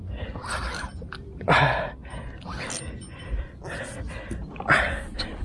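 A person breathing hard in short, noisy breaths about once a second, with a brief low grunt about one and a half seconds in: an angler's effort while fighting a big fish on the rod.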